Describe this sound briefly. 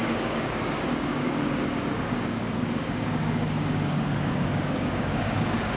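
Supercar engines in slow city traffic, among them a Lamborghini Aventador's V12, rising and falling in pitch as they rev.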